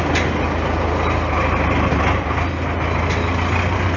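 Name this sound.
tractor engine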